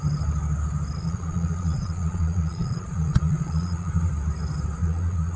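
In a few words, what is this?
insects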